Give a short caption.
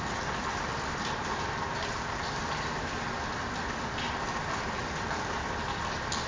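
Heavy rain falling steadily.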